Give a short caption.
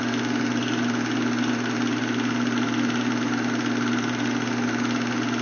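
Film projector running with a steady, unchanging mechanical hum and drone, as old silent home-movie footage is played back.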